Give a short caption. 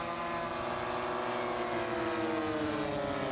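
Engines of large scale radio-controlled model aircraft running at speed in flight, their pitch rising and falling as the models fly past.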